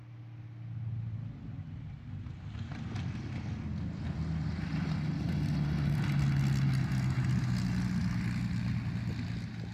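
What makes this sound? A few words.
aircraft engine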